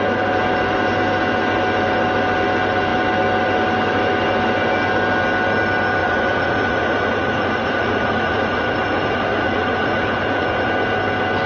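Krisbow KW15-484 conventional metal lathe running steadily with the chuck spinning, its headstock gearing giving a steady whine with several held pitches over a mechanical rumble.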